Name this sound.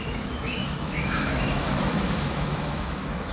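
bird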